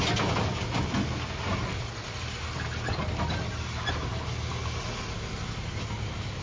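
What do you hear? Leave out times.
Loaded coal wagons of a narrow-gauge (900 mm) steam-hauled train rolling slowly past with a steady rumble.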